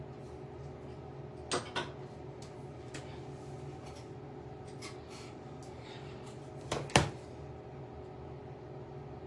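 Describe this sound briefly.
Makeup cases and palettes being picked up and set down: a few scattered clicks and clacks, coming in pairs.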